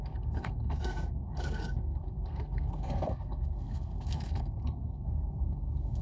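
Handling noises inside a parked car: scattered rustles and scrapes, and a sharp knock about three and a half seconds in as a hand reaches to the centre console. A steady low cabin rumble runs underneath.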